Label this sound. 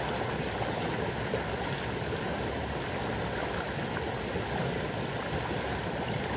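water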